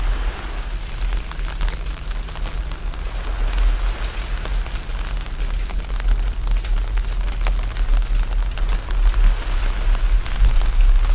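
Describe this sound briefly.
Steady rain falling.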